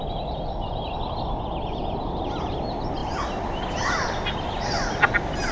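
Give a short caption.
Steady low ambient noise fading in, with a fine high chatter over it.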